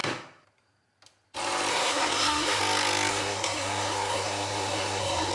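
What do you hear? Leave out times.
Nespresso capsule coffee machine: a few knocks and clicks as it is readied.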